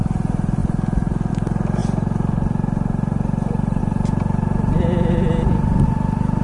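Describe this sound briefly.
Engine of a moving road vehicle running steadily, with a constant high whine above the low drone, heard from on board.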